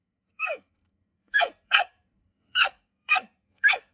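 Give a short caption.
A dog whining and yelping.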